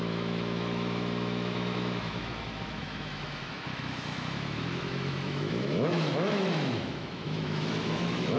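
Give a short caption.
Motorcycle engine running at low road speed, holding a steady note.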